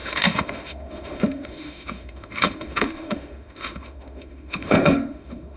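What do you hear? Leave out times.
Irregular clicks, taps and knocks from handling hoverboard parts: the aluminium frame, red plastic shell and wiring connectors being set down and fitted.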